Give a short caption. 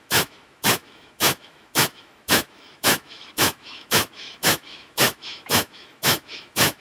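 Kapalabhati (skull-shining breath).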